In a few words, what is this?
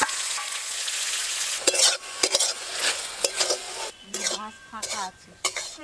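frying chicken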